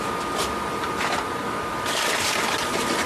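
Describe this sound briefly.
Small cardboard vacuum-tube boxes rustling and clicking against one another as hands dig through a carton of them.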